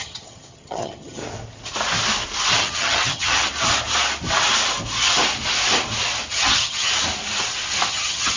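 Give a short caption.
Cement plaster being worked onto a wall by hand: a plastering tool makes repeated scraping, rubbing strokes on the wet render.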